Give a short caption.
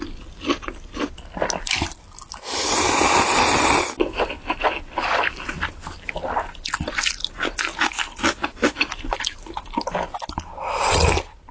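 Close-miked eating: repeated crunchy bites and chewing of fried food and a sausage, mouth right at the microphone.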